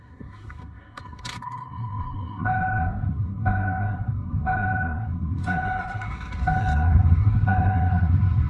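Warning chimes in a 2003 Ford F-350's cab as the key is turned: one longer tone, then a two-note chime repeating about once a second. About six seconds in, the truck's 6.0 turbo-diesel V8 starts and runs at idle, its rumble clearly louder from then on.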